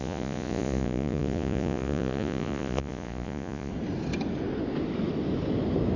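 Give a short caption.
Ocean surf breaking and washing up a sandy beach, with wind buffeting the microphone.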